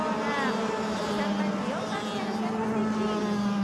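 Two-stroke racing kart engines running on track, their pitch rising and falling as the karts accelerate and lift through the corners, over a steady low hum.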